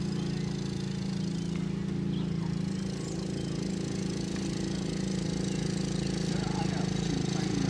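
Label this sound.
engine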